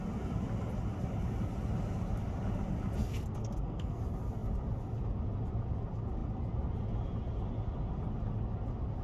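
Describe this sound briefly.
A car driving along a highway: steady road and tyre noise with a low engine rumble.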